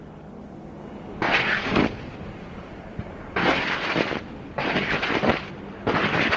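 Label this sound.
chain gun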